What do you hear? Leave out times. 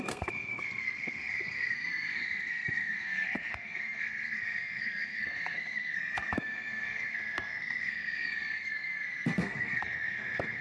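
Aerial fireworks display.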